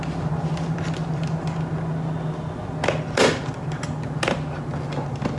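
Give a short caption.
Scattered clicks and knocks from hands handling an Arai full-face motorcycle helmet, fingers working at the visor mechanism, which won't release.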